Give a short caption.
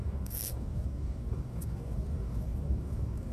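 Steady low rumble of airliner cabin noise on final approach, from the engines and the air rushing past the fuselage.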